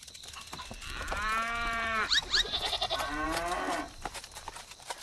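Two drawn-out animal calls, livestock-like, each about a second long, the second one wavering, with a few short high chirps between them.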